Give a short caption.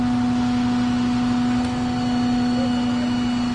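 Large diesel engine of a mobile crane running at raised revs under a lifting job. It holds a steady pitch.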